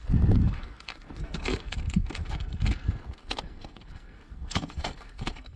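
Ice axes swung into steep water ice, giving a series of sharp, irregular strikes, the loudest about three and a half and nearly five seconds in, with low thumps near the start.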